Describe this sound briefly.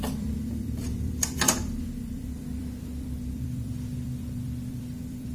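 Steady low hum of room tone, with a few sharp clicks.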